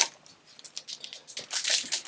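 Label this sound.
booster pack wrapper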